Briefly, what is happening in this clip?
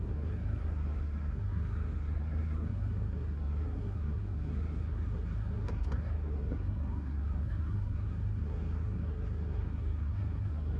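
ATV engine running steadily at low revs while the machine is ridden, a continuous low drone.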